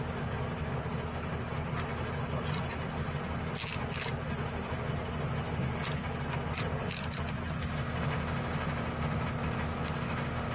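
Torque wrench and socket working the nut on a rail-mounted weighing transducer module, with a few sharp metallic clicks about three and a half seconds in and again about six and a half seconds in. Under it, the steady low hum of an idling engine.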